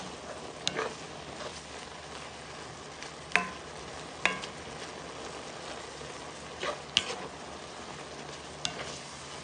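Sliced mushrooms sizzling and bubbling in butter and their own released water in a cast-iron skillet on high heat, the excess liquid being boiled off. They are stirred with a plastic spoon, with a few sharp clicks scattered through.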